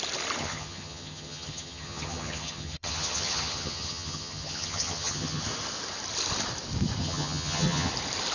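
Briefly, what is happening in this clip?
Wind buffeting the microphone in gusts, with low thumps, over a steady wash of lapping waves.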